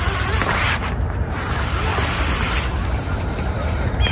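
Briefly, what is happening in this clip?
Birds calling.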